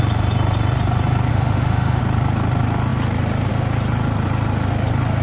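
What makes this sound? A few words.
motorcycle engine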